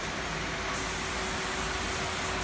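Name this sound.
machinery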